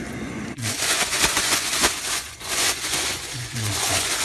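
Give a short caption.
Plastic bag crinkling and rustling as fish are emptied from it into a plastic basin.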